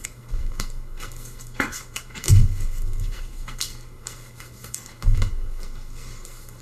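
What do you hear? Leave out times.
Hands opening and handling football trading-card packs: wrapper crinkling and tearing, with irregular sharp clicks and soft thumps of cards and packs set down on a table.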